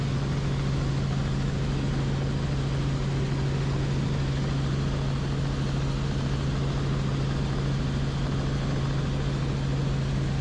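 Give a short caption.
Robinson R44 Clipper helicopter's piston engine and rotors running, a loud steady drone with a strong low hum that does not change.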